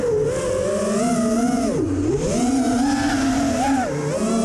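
FPV racing quadcopter's brushless motors and propellers whining as it flies, the pitch rising and falling with the throttle and dropping sharply about one and a half seconds in and again near the end. The quad is built on an Armattan Chameleon frame with high-kV Xing-E motors and Ethix props on a 4S LiPo.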